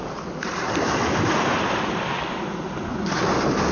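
Sea surf washing on the shore, with wind buffeting the microphone; the wash swells about a second in and again near the end.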